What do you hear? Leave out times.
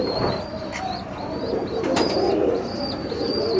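Domestic pigeons cooing together in a low, continuous murmur.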